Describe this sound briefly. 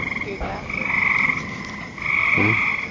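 Frogs trilling in chorus.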